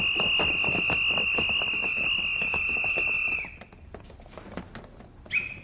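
Electric bell ringing with one steady high tone, which cuts off suddenly a little under four seconds in, over a clatter of footsteps and knocks from boys rushing out. Scattered footsteps and knocks continue, with a short high squeak-like tone near the end.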